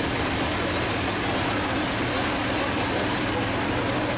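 Engines of off-road 4x4 trucks running steadily, a loud, even low drone with no revving.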